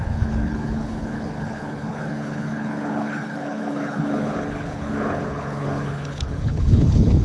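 A steady engine drone holding one pitch, heard while the wind on the microphone drops; gusts of wind buffeting the microphone come back near the end.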